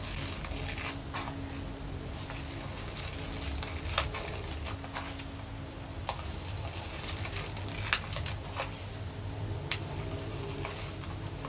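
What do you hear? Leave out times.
Small scissors snipping curved cuts into folded paper: faint, irregular snips with light paper rustling between them.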